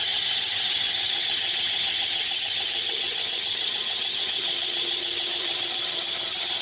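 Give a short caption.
Belt grinder running steadily while a Damascus steel blade is held against the belt, grinding the bevels at the final-grinding stage.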